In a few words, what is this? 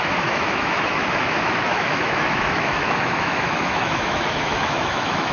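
stream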